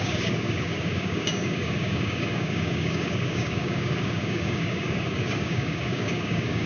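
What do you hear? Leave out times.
Tap water running steadily into a kitchen sink while spinach is rinsed by hand in a plastic colander, with a few light clinks.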